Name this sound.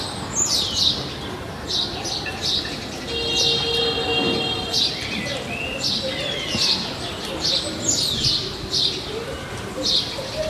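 bird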